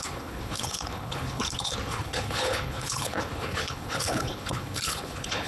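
Close-up chewing of crunchy tortilla chips, a run of irregular crisp crunches.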